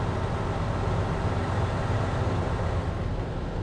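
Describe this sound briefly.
Semi-truck's diesel engine running as a steady low drone, heard from inside the cab.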